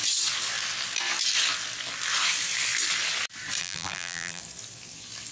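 Noodles and vegetables sizzling in a large iron kadai while a long-handled metal spatula scrapes and tosses them, with a sharp clank of metal on the pan about half a second in. The stirring strokes stop a little past halfway, leaving quieter sizzling.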